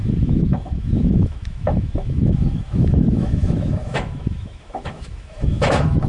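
A wooden trailer tailgate being set back into its stake pockets: wood scraping and bumping, with sharp knocks now and then, the loudest about two-thirds of the way through.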